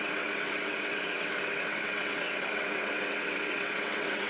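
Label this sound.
tractor engine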